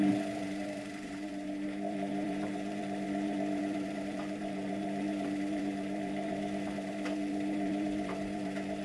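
Luxor WM 1042 washing machine's motor turning the drum at slow tumble speed: a steady hum that starts up abruptly, with a few faint ticks.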